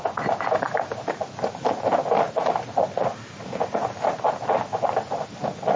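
A rabbit licking and sucking at the metal spout of a drinking bottle: a quick, uneven run of small clicks, several a second.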